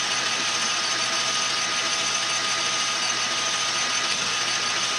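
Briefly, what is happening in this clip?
Metal lathe running steadily, a constant whine over the motor hum.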